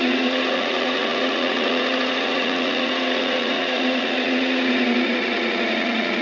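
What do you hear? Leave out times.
Radio-controlled HQ Monaro model car running flat out in a burnout, held back by a chain: a steady high-revving motor note whose pitch climbs and falls with the throttle.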